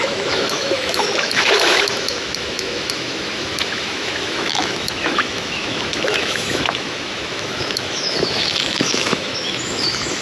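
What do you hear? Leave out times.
Riverside outdoor sound: birds calling and singing over a faint steady background of moving water.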